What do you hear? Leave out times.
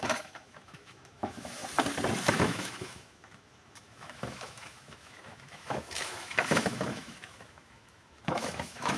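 Hands working through dry bamboo leaves and undergrowth: irregular rustling and crunching, broken by sharp snaps of breaking stems.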